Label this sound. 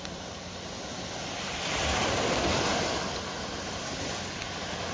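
ocean waves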